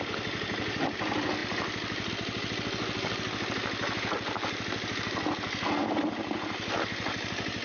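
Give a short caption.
Motorcycle engine running at low revs with an even, rapid beat of firing pulses as the bike rolls slowly over a rough, stony gravel track, with scattered clatter from the loose stones.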